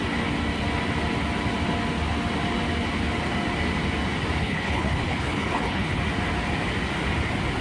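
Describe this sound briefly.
Meitetsu 5000 series electric train heard from inside the passenger car at high speed. The traction motors whine steadily over the rolling noise of wheels on rail.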